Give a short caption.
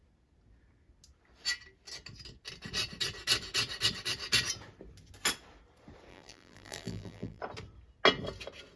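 Piston ring end being filed to widen a ring gap that is too tight.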